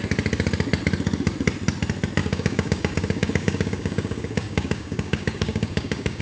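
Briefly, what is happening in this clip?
Garden pulling tractor's small engine running loudly and steadily, a rapid even stream of firing pulses with no clear rise or fall in speed.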